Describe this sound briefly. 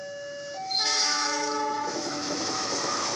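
Level-crossing warning bell sounding an alternating two-tone pattern.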